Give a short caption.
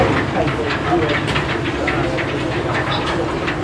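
Narrow-gauge skip wagons and locomotive wheels clicking and clanking faintly over the rail joints and points at low speed.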